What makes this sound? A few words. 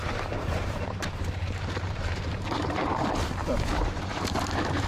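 electric scooter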